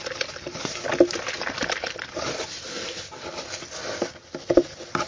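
A steel-wire dish scrubber being squeezed and worked by hand in a small plastic tub of soapy water: irregular wet crackling and sloshing as the wire and suds are pressed and stirred.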